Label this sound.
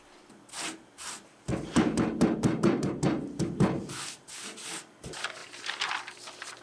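pounce pad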